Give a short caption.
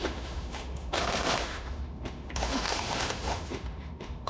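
A crinkly foil-lined potato chip bag (Zapp's kettle chips) rustling in irregular bursts as a hand reaches into it and lifts it, mixed with crunchy chewing of chips.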